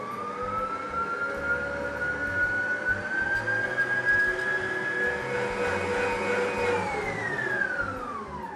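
Electric stand mixer motor whining as it beats cake batter, its pitch rising as the speed is turned up. In the last couple of seconds the whine falls steadily in pitch as the mixer is switched off and winds down.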